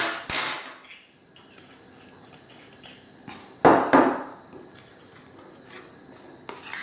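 Metal utensil clinking and scraping against a bowl while stirring flour, egg and milk into a batter: sharp clinks in pairs right at the start and again about four seconds in, a weaker one near seven seconds, with light taps between.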